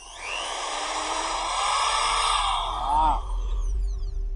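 Master corded hammer drill with a 13 mm chuck spinning with no load under light pressure on its variable-speed trigger, the motor whine rising and falling with the trigger. It winds down near the end and starts up again.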